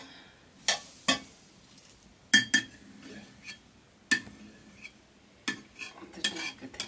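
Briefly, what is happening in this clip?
Metal ladle and lids clinking and scraping against metal cooking pots: a scattering of sharp clinks, some ringing briefly, with softer stirring and scraping in between.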